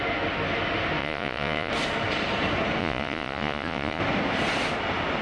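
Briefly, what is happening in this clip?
Freight train passing.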